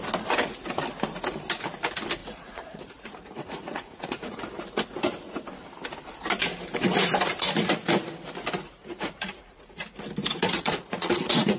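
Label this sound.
wire handling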